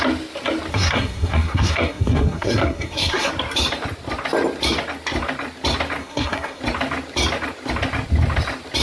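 Vintage Lister 3 hp side-valve stationary petrol engine, just started by spinning its flywheel, running at a real low idle speed. Each firing stroke is a sharp knock, coming at uneven intervals over a steady low rumble.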